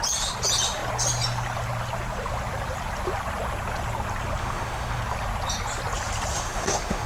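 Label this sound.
shishi-odoshi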